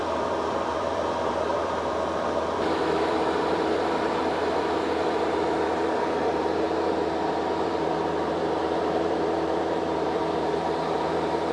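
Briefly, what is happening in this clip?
Cabin noise of a light propeller aircraft in cruise: a steady engine and propeller drone heard from inside the cabin.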